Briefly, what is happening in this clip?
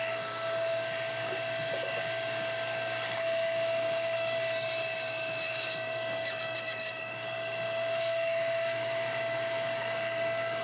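Table-mounted router running at a steady speed, with dust collection on, as a zebrawood box side is fed along the fence past the bit to cut a hinge mortise.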